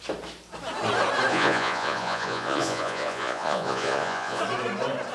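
Muffled men's voices chatting and chuckling from a nearby room, the words indistinct, starting about half a second in.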